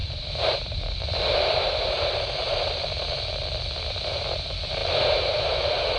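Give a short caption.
GRE PSR-100 handheld scanner's speaker hissing with steady radio static while tuned to 49.830 MHz, the receiver near the edge of reception of a weak carrier.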